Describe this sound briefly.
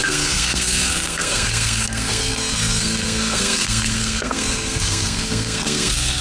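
Bratwurst slices and bell peppers sizzling as they fry in a wide pan, stirred with a spatula. There is a steady frying hiss with a few small clicks.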